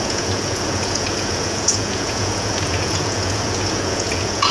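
Low steady background hiss with the faint sounds of a spoon spreading mayonnaise over a soft flour tortilla, and a small click of the spoon near the end.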